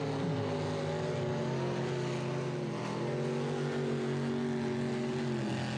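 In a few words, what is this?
truck engine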